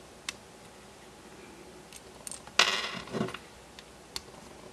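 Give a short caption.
Small plastic gears and the motor bogie of a Hornby model locomotive being handled and fitted together: a few faint sharp clicks.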